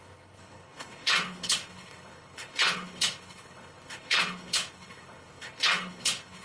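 Four pairs of sharp clicks, about a second and a half apart, each a louder click followed by a softer one a fraction of a second later.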